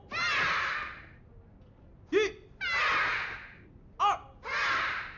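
A taekwondo instructor calls out a count, and each call is answered by a class of young children shouting together. There are three calls and three answers, about two seconds apart.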